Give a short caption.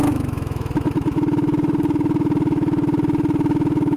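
Commuter TE390 three-wheeler's engine running loud while the machine is ridden, its pitch rising and falling several times as the throttle is opened and eased off.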